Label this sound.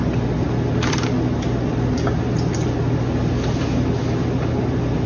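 eating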